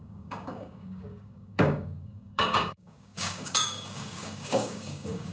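Dishes being handled in a kitchen: a few sharp knocks and clatters as crockery is taken out and put down, then a longer scraping, rustling stretch with faint ringing as a plate is moved about on the table.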